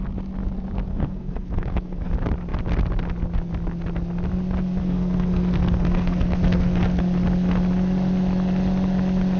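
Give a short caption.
Mercury Racing 400R outboard driving a tunnel boat at speed.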